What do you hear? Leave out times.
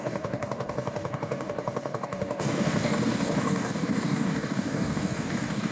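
Vintage tractor engines running under load while pulling ploughs, with a rapid, regular firing beat.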